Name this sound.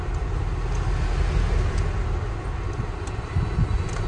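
iron parts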